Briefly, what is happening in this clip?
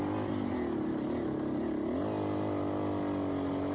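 A motorbike's engine running under way.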